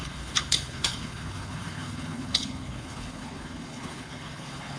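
A few sharp clicks of a small hand tool tightening the valve-cover bolts on a Daewoo Lanos engine, over a steady low hum.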